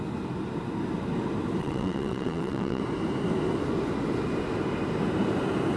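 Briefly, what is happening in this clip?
R160A subway train pulling out of the station.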